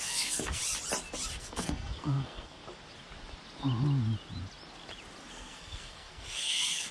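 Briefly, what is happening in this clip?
Close handling noise from a fishing pole being gripped and moved among the bank-side reeds.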